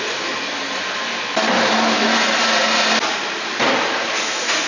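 Coffee-shop background noise, with a loud rushing, whirring burst from the espresso bar's drink machines starting about one and a half seconds in and cutting off sharply about a second and a half later.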